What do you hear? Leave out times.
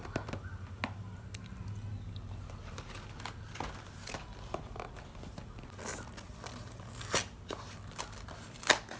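Cardboard carton of Nutella B-ready bars being handled and opened by hand: scattered taps and clicks with short tearing and scraping rasps of paperboard.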